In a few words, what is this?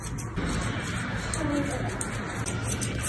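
scissors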